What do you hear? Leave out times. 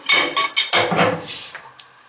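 Large pipe wrench turning a threaded steel pipe fitting into the boiler tapping: irregular metallic clanks and scrapes as the jaws bite and are repositioned, in uneven spurts through the whole stretch.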